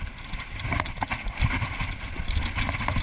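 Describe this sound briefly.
Mountain bike riding fast down a hard-packed forest trail, heard from a GoPro on the rider or bike: a steady low rumble of tyres and rushing air, broken by frequent sharp rattles and knocks as the bike goes over bumps.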